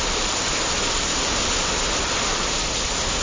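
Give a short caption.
Heavy rain pouring down in a steady, dense hiss.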